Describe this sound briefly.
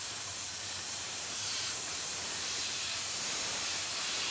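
Dry-steam jet from an industrial steam cleaner's wand, a loud steady hiss as the steam is sprayed onto a car's brake disc and caliper to degrease them.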